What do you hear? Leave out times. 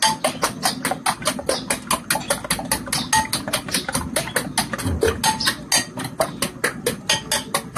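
Eggs being beaten by hand in a bowl.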